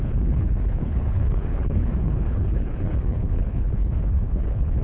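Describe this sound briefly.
Heavy wind noise on the microphone of a 2008 Honda Nighthawk 250 motorcycle riding at road speed, with the bike's engine running underneath.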